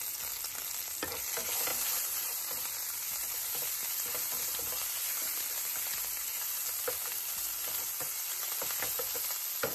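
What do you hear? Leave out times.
Sliced red onion, ginger and garlic sizzling in hot oil in a nonstick frying pan while a spatula stirs them.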